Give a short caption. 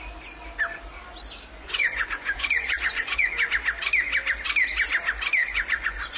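Francolin calling.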